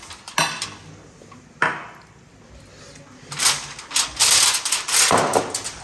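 Aluminium foil crinkling and rustling under hands handling a stuffed fish. There are a couple of sharp clicks in the first two seconds, then a dense run of crackling in the second half.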